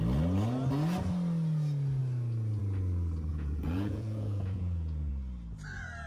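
A vehicle engine revs: it climbs sharply in the first second and winds down slowly over several seconds. It revs up again briefly about four seconds in and falls off.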